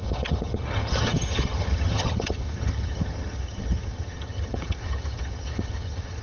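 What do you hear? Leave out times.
Handling sounds of a fishing rod, reel and kayak while a lure is retrieved: a few sharp clicks and knocks.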